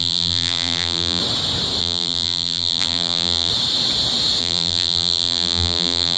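Crickets trilling steadily in a continuous high-pitched chorus that cuts off suddenly near the end.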